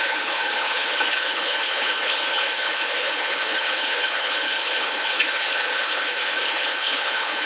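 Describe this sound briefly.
Steady whirring drone of running machinery with a constant high whine, like cooling fans running.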